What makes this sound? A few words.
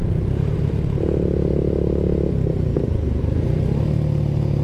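motorcycle engine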